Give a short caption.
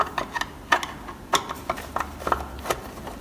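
Screwdriver backing the small screws out of a metal e-bike controller box: faint, irregular clicks, ticks and light metallic scrapes as the screws turn and the cover comes loose.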